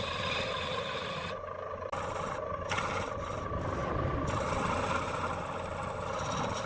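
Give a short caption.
Wood lathe turning a wooden vase blank while a hand-held turning tool cuts it: a continuous scraping hiss of shavings peeling off over the steady hum of the spinning lathe. The cut breaks off for short moments several times.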